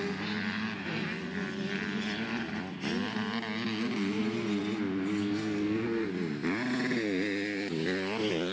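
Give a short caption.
Several motocross bikes racing, their engines revving up and falling back through gear changes, with the pitches of more than one engine overlapping.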